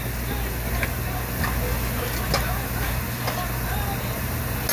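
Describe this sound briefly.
A cooking utensil stirring and tapping against a frying pan of ramyeon noodles.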